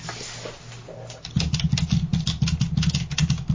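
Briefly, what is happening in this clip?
Fast typing on a computer keyboard.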